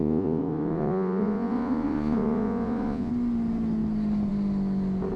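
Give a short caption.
Benelli TNT 600i inline-four motorcycle engine pulling away under throttle.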